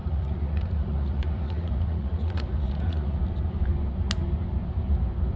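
Fuel burner of a glass-blowing furnace running at full flame: a steady low rumble, with a few light clicks and one sharper click about four seconds in.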